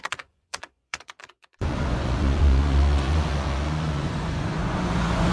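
A quick run of typewriter key clicks for about two seconds, then street noise with a steady low rumble of traffic.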